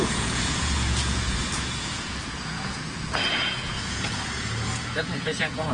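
Steady low hum of outdoor machinery or traffic in a factory yard, with a sharp knock about halfway through and a few words of a man's voice near the end.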